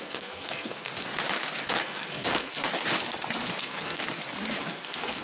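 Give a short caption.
Ice axes and crampon points striking and chipping into waterfall ice: a run of sharp, irregular knocks and clinks.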